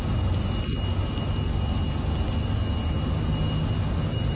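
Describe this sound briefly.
Jet airliner engines giving a steady, loud low rumble with a constant high whine over it.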